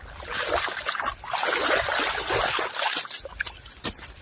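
Hand hoes chopping and dragging through wet mud in a flooded paddy field, with muddy water sloshing and splashing, loudest from about half a second to three and a half seconds in.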